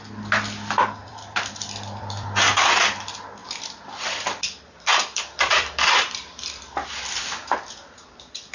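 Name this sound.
knife cutting rubber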